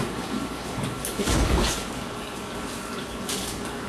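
Kitchen handling noises over a steady background hiss: a short knock at the start and a heavier, low thump about one and a half seconds in.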